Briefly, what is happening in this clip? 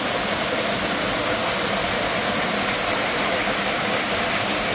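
Narrow waterfall pouring into a rocky plunge pool.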